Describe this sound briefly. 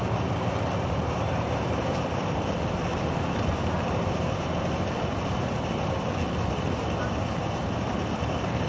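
Steady low rumble and hiss of outdoor background noise, with a faint low hum and no distinct events.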